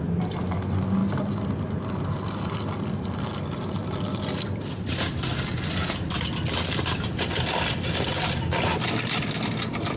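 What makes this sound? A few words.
aluminium foil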